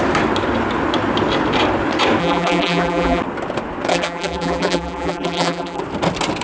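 Handling noise as a plastic louver grill frame is fitted onto a galvanised-steel Lahori air cooler: scattered clicks and knocks of plastic against the metal body. A steady background rush under them drops away about three seconds in.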